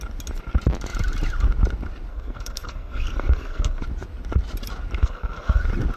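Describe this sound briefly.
Fishing reel being cranked to bring in a hooked fish, with irregular clicks and knocks over a low wind rumble on the microphone.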